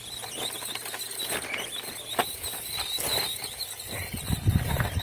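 Small 1/24-scale RC crawler driving over loose gravel: a thin, steady, high whine from its little electric motor and gears, over small crunches and clicks of tyres and stones. Heavier crunching thuds come in near the end.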